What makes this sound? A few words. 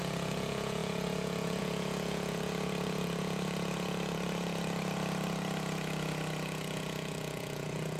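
tractor engine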